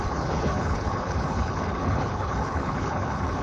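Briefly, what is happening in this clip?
KiHa 66 diesel railcar under way: steady engine and running noise, with a few faint clicks scattered through it.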